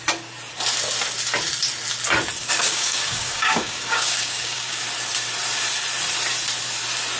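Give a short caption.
Pancake batter sizzling in a hot nonstick frying pan.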